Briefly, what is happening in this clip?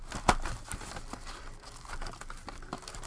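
Wrapped trading-card packs crinkling and a cardboard card box rustling as packs are lifted out and set down, with a run of small clicks and taps.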